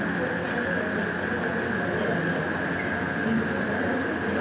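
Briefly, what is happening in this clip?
Marker writing on a whiteboard in faint strokes over a steady room hum.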